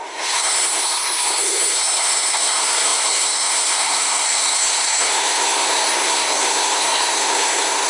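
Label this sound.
drill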